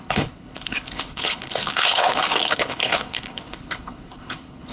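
A trading-card pack wrapper being torn open and crinkled by hand. Two sharp clicks come first, then a crackling rustle about one and a half seconds in that fades out after about three seconds.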